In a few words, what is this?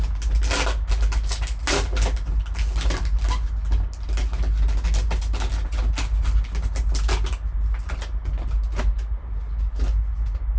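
plastic wrapper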